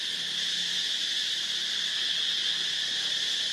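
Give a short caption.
Steady chorus of insects such as crickets or cicadas: a continuous high-pitched drone that holds one level without a break.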